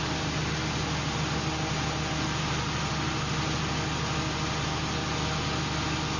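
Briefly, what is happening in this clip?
Cummins 200 kW diesel generator set engine running steadily at its governed 1500 rpm, producing 50 Hz power.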